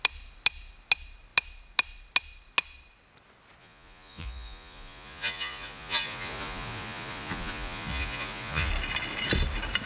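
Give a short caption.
A hammer driving a lantern pole into the ground.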